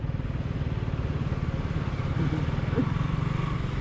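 Motorcycle engine running steadily at low speed while the bike rolls along, a quick even exhaust pulse heard from on the bike.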